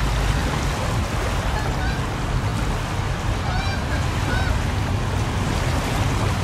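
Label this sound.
river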